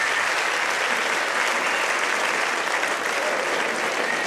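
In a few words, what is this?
applause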